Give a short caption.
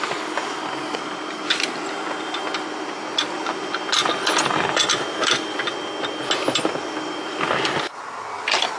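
Air-powered wrench tightening the seat-belt anchor bolts.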